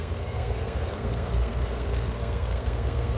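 Flatbread with egg frying in a nonstick pan: a gentle, steady sizzle over a low rumble.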